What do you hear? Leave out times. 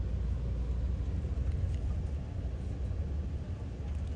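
Tour bus driving, heard from inside the cabin: a steady low rumble of engine and road noise.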